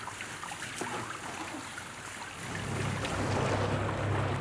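Wind and rushing, splashing sea water. About two and a half seconds in, the steady low hum of a fishing boat's Mercury outboard motors comes in and the sound grows louder.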